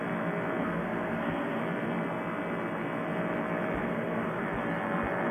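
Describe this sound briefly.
Paramotor trike's engine and propeller running steadily in low flight, a constant droning hum with no change in pitch.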